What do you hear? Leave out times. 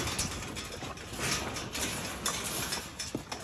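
Several American bully puppies jumping and scrambling on concrete, their claws and paws scuffling and clicking, along with rubber-boot footsteps, in irregular knocks and scrapes.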